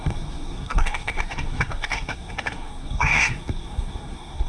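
Duck quacking: a run of quick soft ticks in the first couple of seconds, then two short quacks, one about three seconds in and one near the end.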